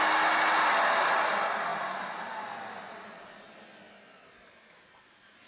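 Hoover Elite 6.0 upright vacuum cleaner's motor running loudly, then switched off about half a second in and winding down with a falling whine that fades over several seconds. The motor runs well but the brush roll does not spin.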